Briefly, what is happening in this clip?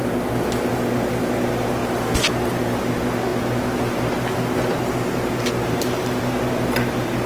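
Electric fan running with a steady hum.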